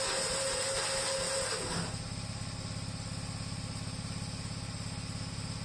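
Gravely tractor engine cranked over by its starter for about two seconds, then catching and running steadily at idle. This is a cold start after the engine has sat unused for about a month in freezing weather.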